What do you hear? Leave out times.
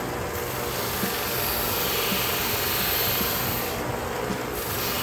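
A 1-by-30-inch belt and disc combination sander running, its belt rasping against the edge of a leather magazine holder as the edge is sanded.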